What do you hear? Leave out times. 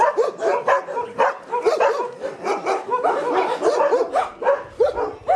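Several shelter dogs barking and yelping together, many short calls overlapping in a steady chorus.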